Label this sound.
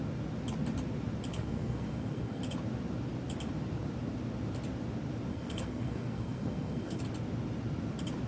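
computer mouse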